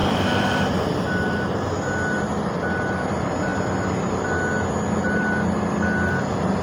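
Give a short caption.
Diesel engines of heavy machinery (a wheel loader and a tractor) running.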